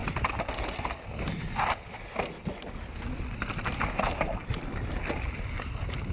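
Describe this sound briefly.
Commencal Meta V4.2 mountain bike riding fast down dirt singletrack: a steady rumble of knobby tyres over dirt and roots, with the chain and frame rattling and clicking over the bumps, and wind buffeting the microphone.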